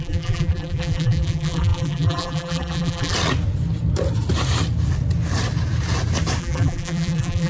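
Light scraping and rustling of paint-pouring supplies being handled, with one sharp tap about four seconds in, over a steady low hum.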